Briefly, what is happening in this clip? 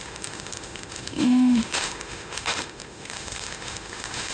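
Bubble wrap and packing tape crinkling as fingers pick at the tape on a bubble-wrapped parcel, with scattered sharp crackles.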